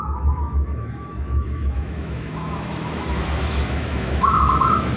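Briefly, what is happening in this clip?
Zebra dove (perkutut) cooing.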